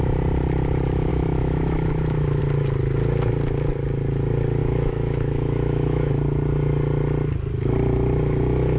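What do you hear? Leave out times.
Dirt bike engine running steadily as the bike rides a leafy dirt trail.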